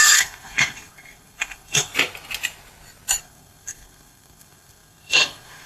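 A small electric precision screwdriver whirring, stopping about half a second in. Then scattered light clicks and taps as a metal shield plate and a phone circuit board are lifted and handled, with the sharpest click near the end.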